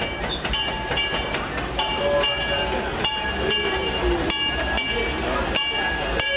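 Steam locomotive 'Ernest S. Marsh' of the Disneyland Railroad pulling into the station with its bell ringing, a strike about every two-thirds of a second, over a low rumble from the engine and cars.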